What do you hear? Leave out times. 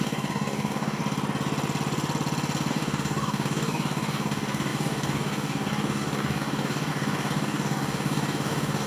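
Gasoline engine of a Woodland Mills HM130MAX band sawmill running steadily at a constant speed as the saw head travels along the rail.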